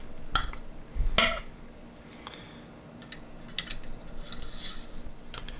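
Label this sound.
knife sharpener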